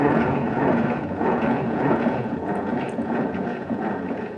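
Milling machine table traversing along its X axis on its feed screw, a steady mechanical running noise.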